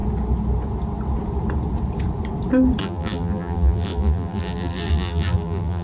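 A person chewing food, with small clicks of a fork and a short hissy crunch about four and a half seconds in, over a steady low room hum. About two and a half seconds in, the eater gives a brief "mm".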